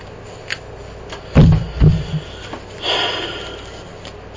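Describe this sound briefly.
Handling noise of disposable absorbent pads being unwrapped and stuck on: crinkling plastic wrapper and peeling adhesive backing, with scattered small clicks.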